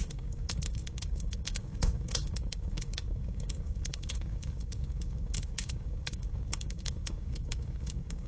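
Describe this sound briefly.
Fire crackling: irregular sharp pops and crackles over a steady low rumble, with one louder pop late on.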